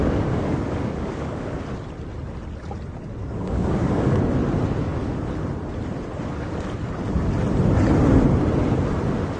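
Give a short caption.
Small waves washing onto a sandy beach.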